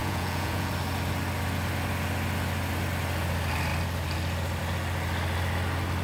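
Farmall tractor's diesel engine running steadily with a constant low hum, driving forage machinery that is blowing chopped oatlage.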